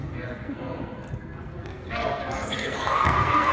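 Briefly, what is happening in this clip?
A basketball bouncing on a gym floor as it is dribbled.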